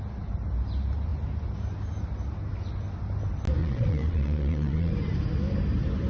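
Steady low outdoor background rumble with a few faint bird chirps. A sharp edit click comes about three and a half seconds in.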